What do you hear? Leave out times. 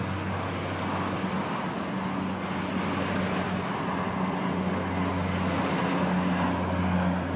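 Antonov An-24's two turboprop engines droning as the aircraft flies past on its landing approach.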